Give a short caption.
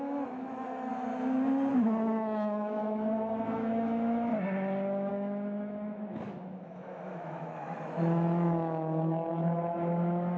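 Rally car engine revving hard through the gears, its pitch climbing again and again and dropping at each gearchange, with a couple of sharp cracks.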